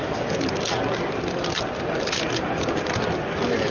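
Trading-card foil pack being opened and its cards handled: a few short, sharp crinkles and clicks over faint background chatter.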